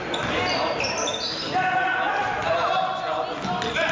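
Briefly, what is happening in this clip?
A basketball bouncing on a hardwood gym floor during play, with repeated short thuds. Spectators and players talk and call out throughout, and everything echoes in the large gym hall.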